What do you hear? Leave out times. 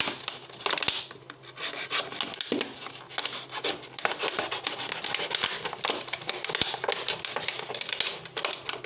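Small knife sawing through a thin plastic water bottle, the plastic crinkling and crackling as the bottle is turned against the blade.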